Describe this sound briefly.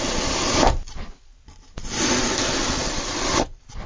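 Kinetic sand being sliced with a plastic knife.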